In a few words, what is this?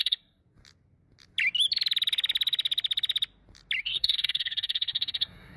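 canary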